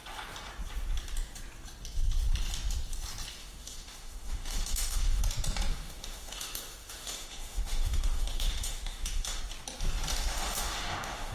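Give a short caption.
Large sheets of paper being rubbed, slid and handled by performers, amplified through microphones. The sound comes in irregular swells of dense rustling and clicking, with a low rumble under the louder ones.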